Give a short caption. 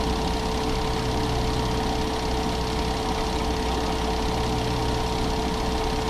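Film projector running steadily: a constant whirring hum with a steady hiss over it.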